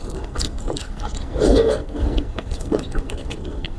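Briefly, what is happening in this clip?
Close-up eating sounds of a person eating braised marrow bones: wet chewing and lip smacks with many small clicks.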